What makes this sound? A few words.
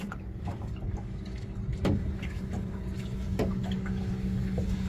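water lapping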